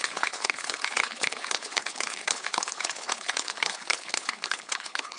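Crowd applauding: many hands clapping at once.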